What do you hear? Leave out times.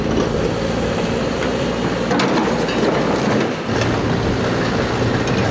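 Heavy diesel engines of a rock-laden tipper truck and a Hyundai tracked excavator working hard together, the excavator pushing on the truck's load with its bucket to shove the stuck truck up the slope. A loud, steady engine drone with a few short knocks.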